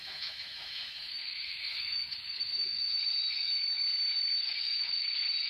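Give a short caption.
The DCC sound decoder of an N-gauge model steam locomotive plays its braking sounds through its small speaker: a steady high brake squeal over a hiss of steam.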